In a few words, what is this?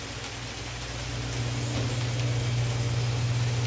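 hum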